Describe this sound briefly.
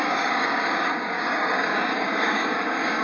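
F-18 fighter's twin jet engines during a slow-speed pass, a loud, steady jet noise that holds without a break.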